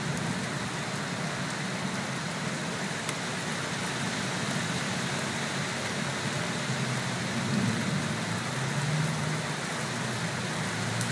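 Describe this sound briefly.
Heavy rain falling steadily on pavement, a constant hiss. Low thunder rumbles under it.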